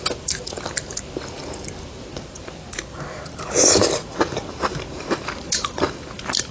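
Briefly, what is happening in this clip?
Close-miked eating of cooked lobster: chewing with many small clicks and crackles of the shell being picked apart by hand.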